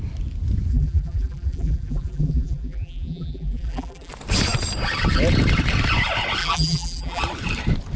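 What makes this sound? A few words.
fishing reel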